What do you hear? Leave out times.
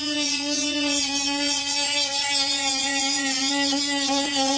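Dremel rotary tool with a sanding drum grinding into the polymer frame of a Glock 26 for a trigger-guard undercut.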